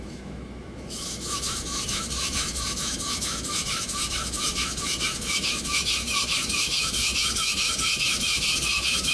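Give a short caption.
A steel kitchen knife blade being stroked quickly back and forth on a wet whetstone, giving a rapid, even rasping scrape.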